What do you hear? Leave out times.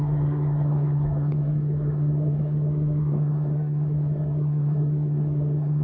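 Outboard motor of an inflatable motorboat running at a steady cruising speed, its drone holding one unchanging pitch, over a hiss of water and wind.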